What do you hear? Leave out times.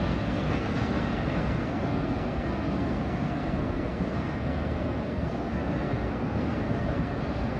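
Double-stack intermodal freight train rolling across a tall steel truss railroad bridge, a steady low rolling noise.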